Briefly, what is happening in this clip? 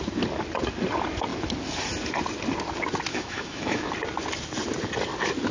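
Miniature Shetland pony chewing dry hay.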